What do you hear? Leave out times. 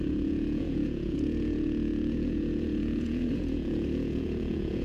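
Husqvarna four-stroke single-cylinder dirt bike engine running loud and steady under way on a dirt trail, its pitch rising and falling with small throttle changes, with a couple of brief easings-off. It is heard close up from the bike itself.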